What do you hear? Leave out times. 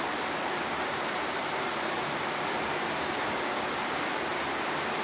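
Steady rain, heard as an even, unbroken hiss with no single drops or thunder standing out.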